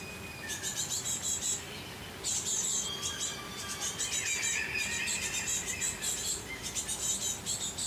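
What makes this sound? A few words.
birds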